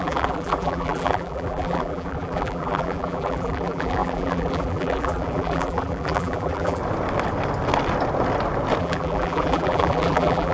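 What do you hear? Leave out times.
Cabin sound of a 1989 Mercedes-Benz 300 TE 4MATIC estate on the move: steady road and tyre noise with the engine underneath.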